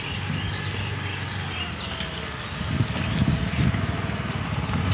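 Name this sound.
vehicle engine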